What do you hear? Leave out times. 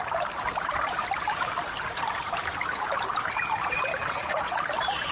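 A thin stream of water from a small tap on a pipe, trickling and splashing steadily as it falls.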